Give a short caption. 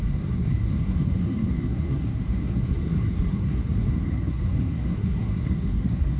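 Steady cabin rumble inside a Boeing 737 on approach to landing, engine and airflow noise heard from a window seat over the wing.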